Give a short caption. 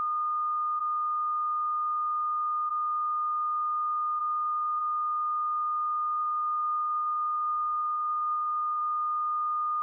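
Steady, unbroken line-up test tone, a single pure pitch, laid with colour bars at the head of a broadcast tape to set audio levels.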